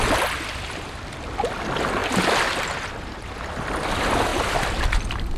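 Small waves washing in over a stony foreshore, three surges about two seconds apart, each swelling and fading away. A few light clicks near the end.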